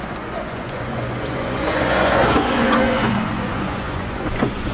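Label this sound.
vehicle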